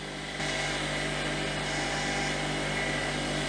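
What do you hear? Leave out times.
Bench grinder running with a steady motor hum while a thin metal compressor plate is held against its spinning wheel, giving a rasping, scraping grind. The grinding breaks off briefly several times as the plate is lifted and turned, while the motor keeps running.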